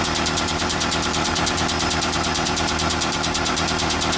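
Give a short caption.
Hydraulic press pump running steadily under load with a rapid, regular pulsing over a low hum while the ram slowly compresses a sponge.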